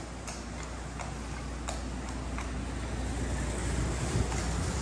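A horse's hooves clopping on a concrete floor at a walk, about one step every two-thirds of a second, fading out after about two and a half seconds. Under them a steady low rumble like wind on the microphone grows louder.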